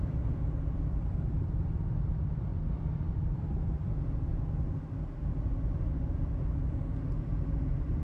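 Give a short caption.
Interior cabin noise of a 1996 Ford Thunderbird cruising at highway speed: a steady drone of engine, tyre and road rumble.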